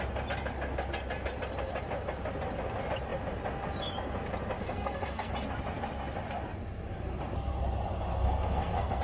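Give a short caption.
Shantui crawler bulldozer's diesel engine running under load with a rapid clatter from its steel tracks as it pushes sand.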